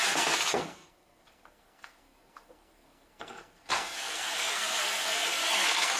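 Small cordless electric screwdriver running in two bursts of about two seconds each while driving screws into the case, with a few faint clicks between. The first burst stops about half a second in, and the second runs from about three and a half seconds in to about six and a half.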